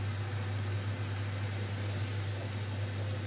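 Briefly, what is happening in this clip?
Kitchen extractor fan running with a steady low hum, over the faint sizzle of ground beef simmering in wine in a saucepan.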